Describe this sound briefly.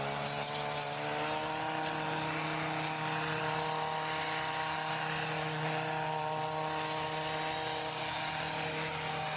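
Two-stroke petrol brushcutter running at high revs.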